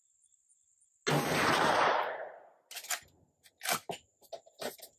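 A single .357 Magnum shot from a Rossi R92 lever-action carbine about a second in, its report echoing away over about a second and a half. Then a run of sharp metallic clacks as the lever is worked to eject the spent case and chamber the next round.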